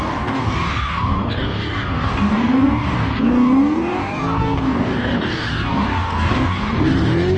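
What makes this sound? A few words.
car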